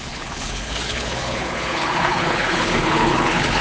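A passing road vehicle, its noise growing steadily louder.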